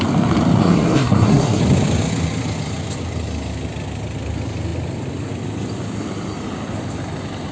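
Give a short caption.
Street sounds on a cobbled square.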